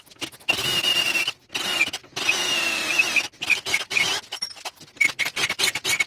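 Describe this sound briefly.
Angle grinder grinding steel, its high whine over a harsh scraping hiss, in choppy bursts that stop and start abruptly. Later it gives way to a scattered string of short sharp clicks and ticks.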